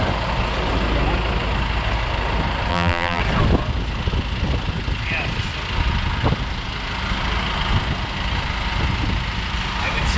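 Heavy diesel engines running steadily at close range: the idling tri-axle dump truck and the CAT 308 mini excavator beside it.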